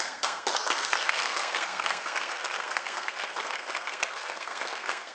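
Audience applauding, starting suddenly just after the start and holding steady as a dense patter of many hands.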